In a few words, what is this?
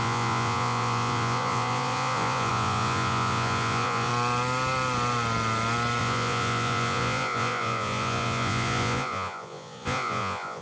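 chainsaw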